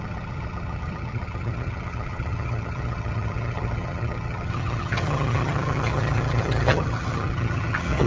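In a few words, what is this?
diesel engine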